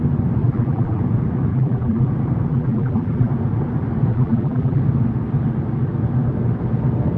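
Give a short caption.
Steady road and engine noise of a car cruising on a motorway, heard from inside the cabin.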